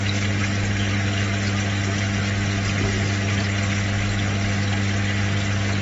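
Steady hum of a reef aquarium's water pumps, with the even wash of circulating water.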